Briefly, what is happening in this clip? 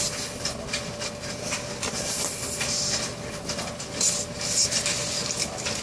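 A pug sniffing and snuffling at a beetle on the carpet in a few short, breathy bursts.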